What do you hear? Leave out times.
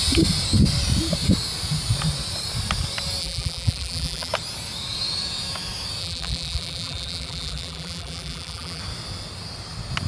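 Toy quadcopter drone's small electric motors and propellers whining at a high pitch.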